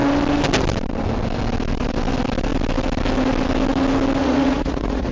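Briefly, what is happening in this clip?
Two drag cars, the turbocharged VW Golf II and a Honda Civic, launching and accelerating hard down the strip, engine pitch rising again and again through the gears.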